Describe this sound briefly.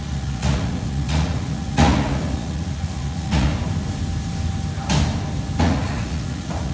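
Kitchen clatter.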